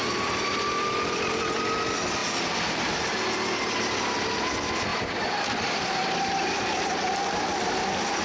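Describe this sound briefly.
Go-kart engine heard from on board the kart.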